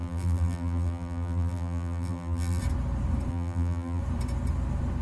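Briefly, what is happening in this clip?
Steady low mechanical drone with a constant pitch, sprinkled with short faint crackles that come and go.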